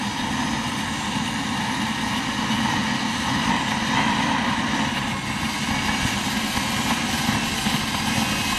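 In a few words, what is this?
model turbine engine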